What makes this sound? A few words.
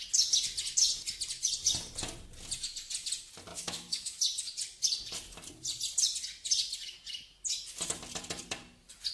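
sparrow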